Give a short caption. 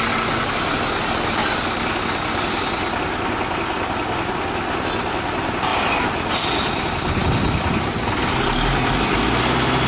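Road traffic.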